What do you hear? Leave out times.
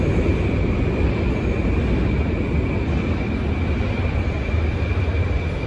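Moscow Metro train running through the station.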